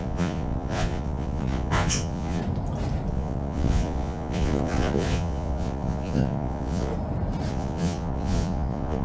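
Scattered light clicks and knocks of objects being handled close to the phone, with one sharper click about two seconds in, over steady room noise.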